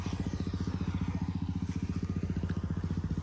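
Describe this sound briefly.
An engine running at a steady idle, a rapid, even low throb.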